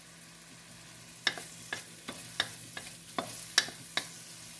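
Small dried shrimp sizzling in hot oil in a metal wok, being fried to a light brown. From about one and a half seconds in, a wooden spatula scrapes and knocks against the pan as they are stirred, about two or three strokes a second.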